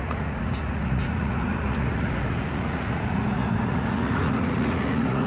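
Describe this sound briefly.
Steady low hum of a large engine running.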